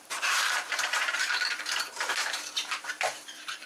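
Plastic milk bottle tops clicking and clattering against each other as they are scooped up by hand from a cardboard tray, in a run of small irregular clicks.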